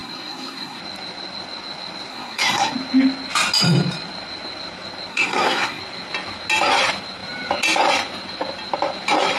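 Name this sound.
spatula in pot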